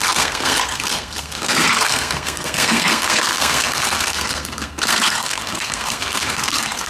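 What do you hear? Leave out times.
Baking paper crinkling as it is folded around a bundle of skewered chicken on a baking tray.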